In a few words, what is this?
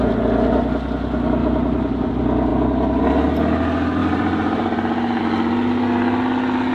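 truck engine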